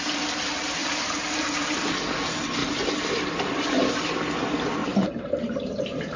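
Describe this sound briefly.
Kitchen tap water running and splashing onto red chillies in a metal bowl as they are rinsed by hand.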